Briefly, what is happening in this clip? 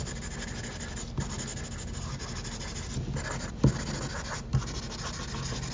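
Graphite pencil scratching across drawing paper in quick shading strokes, broken by many short pauses as the pencil lifts, with a few light taps.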